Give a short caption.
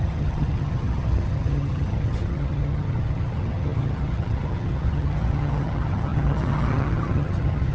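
City road traffic: a steady low rumble from a queue of cars idling and creeping forward.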